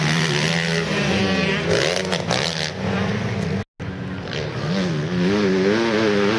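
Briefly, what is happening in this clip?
Motocross dirt bikes running on a dirt track, their engines revving up and falling off again and again as they accelerate out of corners and over jumps, sometimes more than one bike at a time.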